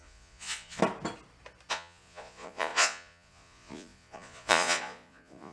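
Metal engine parts and hand tools clinking and knocking as they are handled and set down during engine teardown: a string of irregular sharp clinks and clanks.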